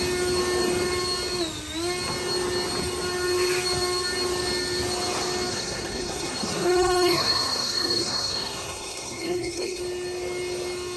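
A small electric motor running with a steady whine. It sags in pitch briefly twice, as if loaded, once near the start and again about one and a half seconds in.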